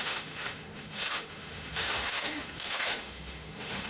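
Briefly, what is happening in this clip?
Coloured adhesive tape being peeled and ripped off the clothes wrapped around a person's body, in about five short bursts.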